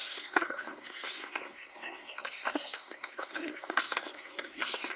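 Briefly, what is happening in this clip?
Piglets eating maize from a trough: a continuous, fast, irregular crunching and smacking of many mouths chewing, over a steady high-pitched buzz.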